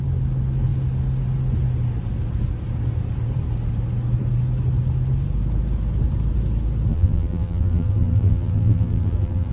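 Subaru car driving on a wet road, heard from inside the cabin: a steady low engine hum and tyre hiss. The engine note shifts a little in pitch about halfway through.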